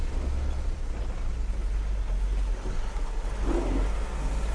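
Low, steady engine drone heard inside the cab of a loaded Ashok Leyland Dost light truck crawling along a muddy, potholed dirt track, with a brief higher sound about three and a half seconds in.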